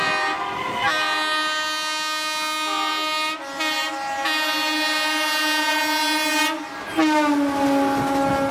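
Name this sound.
train horn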